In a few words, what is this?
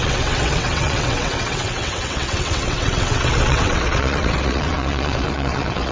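crane engine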